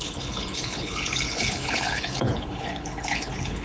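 Liquid poured faintly from a small glass container into a large glass jar of herbs and citrus slices, with one sharp tap about two and a half seconds in.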